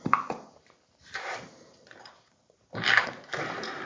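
Small objects being handled on a work table: a couple of light clicks, then two brief scraping rustles, the louder one near the end.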